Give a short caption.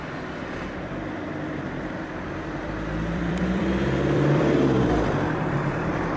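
Street traffic: cars passing on the road.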